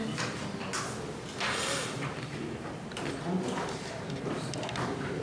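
Low, indistinct voices murmuring in a room, with a few soft clicks and rustles.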